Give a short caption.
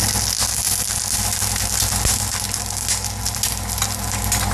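Eggs frying in a non-stick pan, sizzling with many small crackles.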